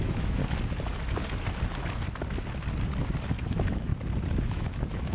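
Wind buffeting a deck-mounted camera microphone on a racing kayak under way, a steady low rumble, with water rushing past the hull and scattered splashes and drips from the paddle strokes.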